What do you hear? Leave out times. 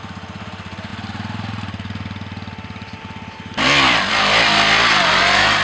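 Motorcycle engine running steadily at low revs.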